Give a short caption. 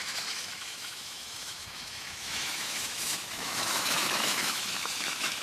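Alpine skis carving giant slalom turns on firm snow.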